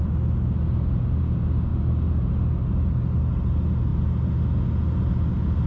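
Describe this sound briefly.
A fishing party boat's engines running steadily under way, a low drone mixed with the rush of the wake and wind on the microphone.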